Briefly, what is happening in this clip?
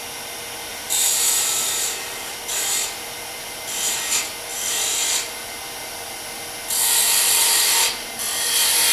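Wood lathe running with a steady hum while a hand-held turning tool cuts a small spinning wooden spindle, making a hissing scrape of wood being cut. The scrape comes in passes.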